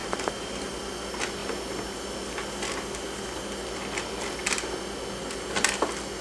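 Scattered small clicks and scratches from pet rats moving about a wire cage and being handled, heard over a steady background hum.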